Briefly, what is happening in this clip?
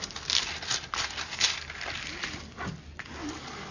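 Diamond painting canvas and its clear plastic cover film crinkling and rustling as they are handled, in scattered soft crackles.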